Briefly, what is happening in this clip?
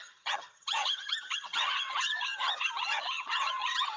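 Several dogs barking and yapping at a cornered tegu lizard, many high-pitched yaps overlapping in a nonstop frantic chorus.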